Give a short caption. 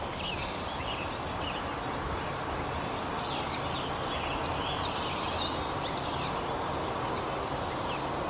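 Small birds chirping and twittering throughout.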